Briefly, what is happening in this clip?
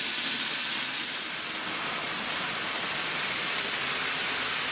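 N-gauge model train running on the layout's track.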